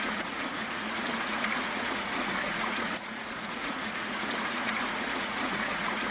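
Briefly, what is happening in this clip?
Steady rushing of a stream pouring over rocks and small cascades, a loud even wash of water.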